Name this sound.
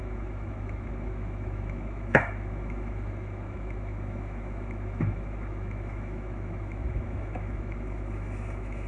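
room hum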